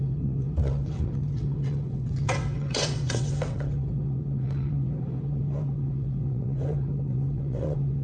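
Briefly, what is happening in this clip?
Plastic set square and pen handled on a drafting board while drawing a line: light clicks and scrapes.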